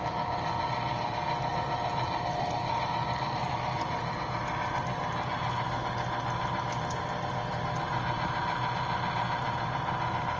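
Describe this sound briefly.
Electric citrus juicer's motor running with a steady whine as orange halves are pressed onto its spinning reamer.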